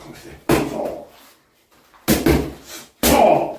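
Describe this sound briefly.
Boxing gloves punching focus mitts: about six sharp smacks, several in quick pairs as one-two combinations.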